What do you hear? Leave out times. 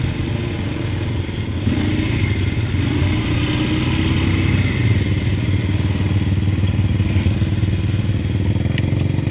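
ATV engine running over rough ground.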